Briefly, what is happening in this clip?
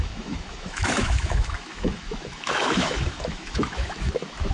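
A small hooked fish splashing at the surface beside a boat as it is brought in by hand.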